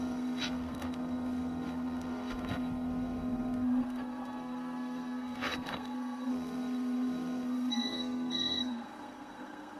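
EPAX X1 resin 3D printer's Z-axis stepper motor running with a steady hum as it lowers the build platform at the start of a print, stopping about nine seconds in. Two short high beeps sound just before it stops.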